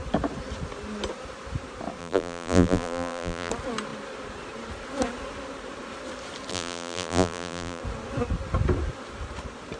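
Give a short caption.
Honeybees buzzing over an open hive in a steady hum, with scattered sharp knocks and clicks of wooden hive boxes and frames being handled.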